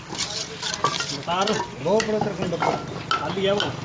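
Sharp taps and clicks of a mason's hammer and trowel on fired bricks and wet mortar as bricks are set in place, several irregular strikes with scraping between them.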